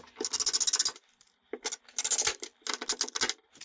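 Cordless impact driver hammering in four short bursts of about half a second to a second each, a fast metallic rattle, driving a long bit up through a ceiling hole.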